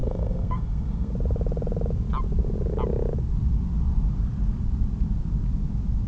Malton, UK - frogs and toads ...
common frogs and common toads in a garden pond ... xlr sass to zoom h5 ... time edited unattended extended recording ...